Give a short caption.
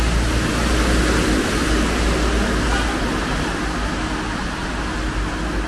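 Street traffic noise.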